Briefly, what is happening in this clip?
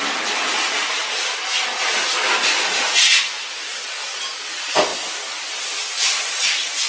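Handheld shower head spraying hot water over a bathroom washbasin to soak it before cleaning.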